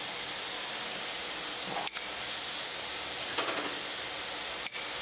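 Steady sizzling hiss of food frying in a pan on the gas stove, with two light clicks of a metal spoon against a dish about two and five seconds in.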